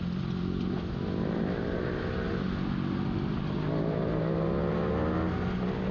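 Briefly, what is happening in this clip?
Triumph Daytona 675's inline three-cylinder engine under way, its pitch climbing in several runs and dropping back between them as the bike accelerates and shifts up through the gears.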